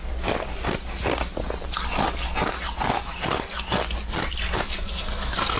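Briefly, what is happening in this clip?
Clear ice being bitten and crunched between the teeth close to a clip-on microphone.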